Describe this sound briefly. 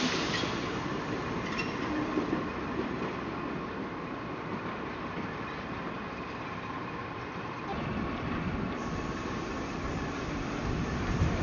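Class 25 diesel locomotive running in on the platform road.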